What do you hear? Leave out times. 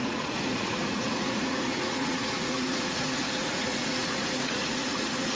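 Mitsubishi FX10 wire EDM's dielectric water system running: a steady hum of pump and chiller with water running through the filters.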